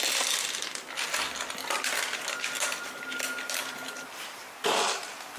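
A dog nosing a plastic puzzle feeder, its sliding plastic covers and the kibble inside clicking and rattling in quick, irregular clicks. There is a louder sudden clatter about four and a half seconds in.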